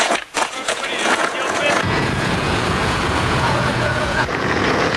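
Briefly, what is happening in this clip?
Skateboard wheels rolling on concrete, with sharp clacks of boards hitting the ground.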